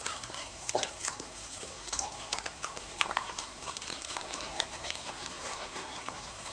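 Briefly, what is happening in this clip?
A dog eating stir-fried meat pieces, licking them up off a wooden board and chewing them with quiet, irregular crunches and clicks.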